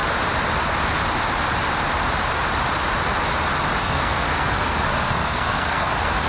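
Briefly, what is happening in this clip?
Steady rush of wind over a camera mounted outside on the wing strut, over the steady drone of a Maule M5-180C's 180-horsepower engine and propeller in level cruise flight.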